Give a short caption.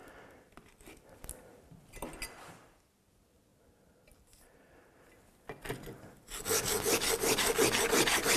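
A few light knocks.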